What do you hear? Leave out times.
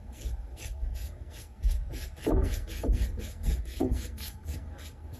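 A paintbrush dabbing and brushing a glue-and-water mix onto a paper napkin laid over a glass jar, heard as a run of irregular soft taps.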